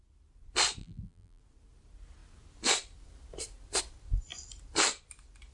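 A man crying: about five sharp, wet sniffs and sobbing breaths through the nose, spaced roughly a second apart.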